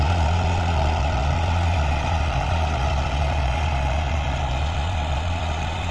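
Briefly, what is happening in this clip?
Ghazi tractor's diesel engine running steadily under load as it pulls a cultivator and leveling plank (suhaga) through the soil, slowly fading as the tractor moves away.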